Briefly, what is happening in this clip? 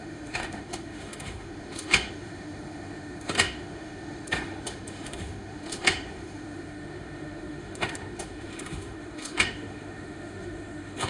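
Kodak Carousel slide projector running with a steady hum from its cooling fan.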